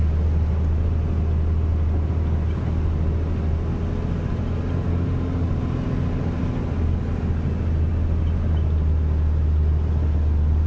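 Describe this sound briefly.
Truck's diesel engine running steadily under load on an uphill climb, a deep drone heard from inside the cab.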